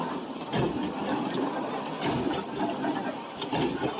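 Heavy steel chain links clanking and clinking against each other and against metal as the chain is worked through a chain-making machine, over a steady din of factory machinery, with frequent short knocks.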